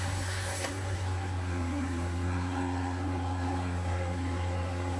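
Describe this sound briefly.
Heavy vehicle engine running steadily at a low, even rumble, like construction machinery.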